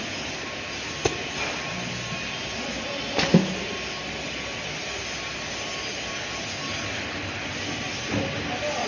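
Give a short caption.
Crispy waffle biscuit machine running.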